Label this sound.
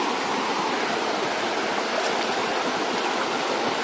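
water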